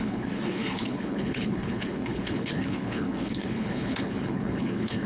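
Hands handling the pages of an old magazine: scattered light clicks, crackles and paper rustles, a few sharper ticks among them, over a faint steady hum.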